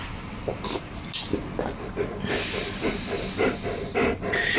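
Dog panting softly close to the microphone, an even run of quick breaths at about two or three a second, with a couple of light clicks about a second in.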